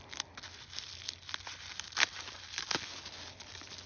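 Plastic bubble wrap being pulled open and torn away by hand, crinkling with irregular sharp crackles, the loudest two a little after two seconds and near three seconds.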